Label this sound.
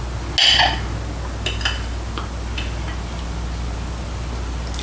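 fork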